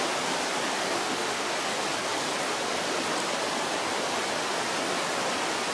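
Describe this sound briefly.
A waterfall and the churning white water below it, rushing steadily as a dense, even hiss of water that does not change.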